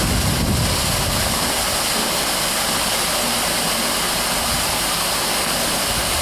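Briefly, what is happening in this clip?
Steady rushing and splashing of water pouring from the discharge pipe of a 2 HP solar water pump, running at about 260 litres a minute.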